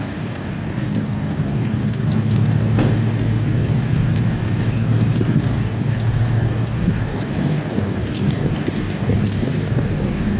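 Steady low hum of vehicle engines running, with scattered light clicks over it.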